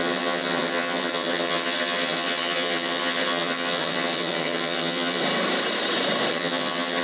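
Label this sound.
helicopter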